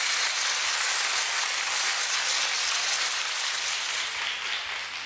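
Studio audience applauding, a dense steady clapping that eases off near the end.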